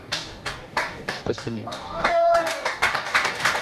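Scattered hand clapping from a small crowd of spectators, applauding a substituted player, that grows denser in the second half. A voice calls out briefly about two seconds in.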